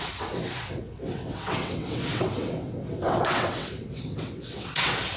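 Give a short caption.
A large sheet of yellow paper being folded and creased by hand: irregular rustling and sliding swishes as the hands move across it, with a few louder swishes.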